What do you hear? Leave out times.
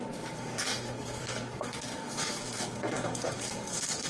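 Foil trading-card pack wrapper crinkling and crackling in the hands as a pack is opened, with scattered sharp crackles and a few card clicks.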